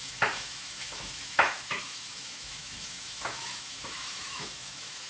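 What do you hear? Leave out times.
Sea bass fillets frying in a pan, a steady sizzle throughout. Over it come scattered sharp knocks of a knife on a wooden chopping board as fresh coriander is cut.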